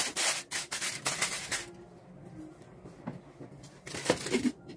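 Aluminium foil crinkling and rustling as a hand presses and crimps it down over a pan, in bursts through the first two seconds and again about four seconds in.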